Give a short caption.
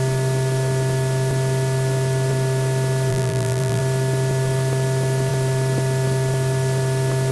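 Steady low hum with a few fainter, higher steady tones over light hiss. It holds unchanged throughout, with no handling sounds.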